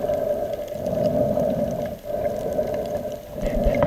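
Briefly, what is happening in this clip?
Underwater water noise picked up through an action camera's housing as a finned swimmer moves over a reef.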